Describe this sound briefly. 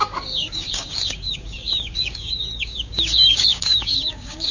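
Chicks peeping continuously in rapid, high, falling peeps.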